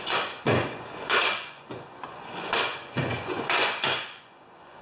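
Metal hand tools clinking and clattering in an open steel tool chest drawer as they are rummaged through: a run of sharp, irregular clacks that stops about a second before the end.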